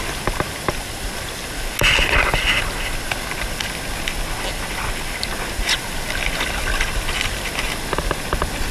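Shallow sea water sloshing around a wading angler, with wind on the microphone, and small clicks and knocks as hands handle the fishing line and swivel close to the camera; the loudest is one sharp click about one and a half seconds in.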